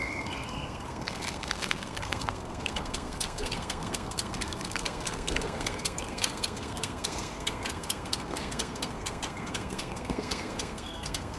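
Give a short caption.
Small birds chirping in short scattered calls over a steady rush of wind and tyre noise from a moving bicycle.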